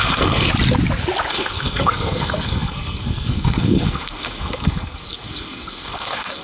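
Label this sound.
wading water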